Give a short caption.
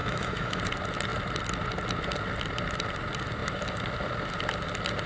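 Motorcycle running steadily along a wet road, with engine and tyre noise and a steady high hum.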